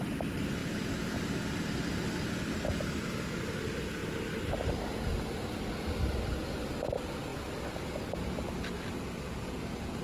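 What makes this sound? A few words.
rumble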